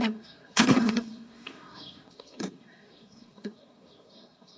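Metal pizza-oven door handled with a sudden clank and scrape about a second in, followed by a few light clicks. Birds call and chirp repeatedly in the background.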